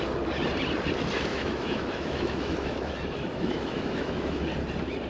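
Steady low rumble of a charter fishing boat's engine running.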